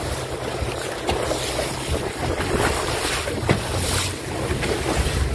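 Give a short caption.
Wind buffeting the microphone in gusts over the wash of seawater along a boat's hull.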